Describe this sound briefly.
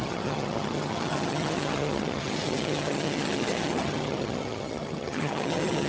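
Sea surf.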